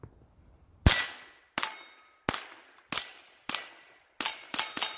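Rossi RS22 semi-automatic .22 LR rifle fired about eight times in quick succession, starting about a second in, the last few shots coming fastest. Each crack is followed by a high metallic ringing ping from steel plate targets being hit.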